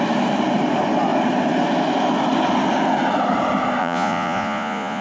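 A motor vehicle running on the road, a steady noise that fades near the end.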